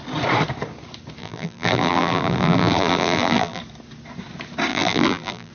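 A craft knife slicing through the packing tape on a long cardboard box: short scrapes at first, then a louder stretch of cutting and tearing lasting nearly two seconds, and a few more quick scrapes of cardboard a little before the end.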